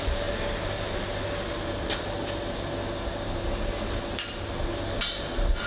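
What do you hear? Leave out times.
Hammer tapping on a steel pipe elbow to set its fit-up position on the main pipe.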